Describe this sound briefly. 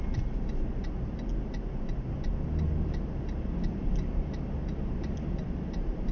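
Car cabin noise while driving on a highway: a steady low engine and road rumble.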